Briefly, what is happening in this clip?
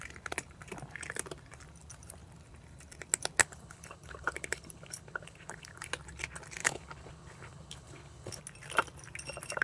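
Cats chewing dry kibble from bowls, an irregular run of small crunches that keeps going for most of the stretch.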